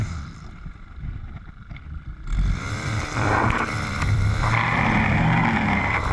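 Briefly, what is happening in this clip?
Stihl FS 130 brush cutter's 4-MIX engine.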